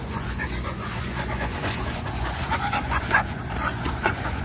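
A 10-month-old poodle panting in quick, irregular breaths, worked up and excited.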